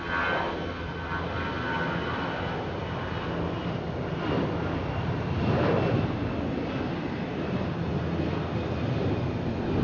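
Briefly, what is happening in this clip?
Jet airliner engines during a takeoff: a steady rumble with a high whine that slowly falls in pitch, and a few brief louder swells.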